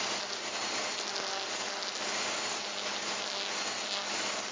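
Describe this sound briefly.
Electric string trimmer whirring and cutting grass in uneven swishes, over the steady running of a 3.6 kVA Nagano gasoline generator that is powering it under about 1200 W of load.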